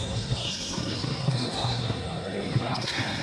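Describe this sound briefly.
Basketball game in a reverberant gym: the ball dribbling on the hardwood court, sneakers squeaking in short high chirps, and players calling out indistinctly.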